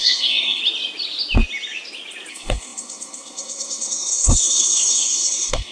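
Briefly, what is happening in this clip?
Birds chirping and trilling in quick high runs.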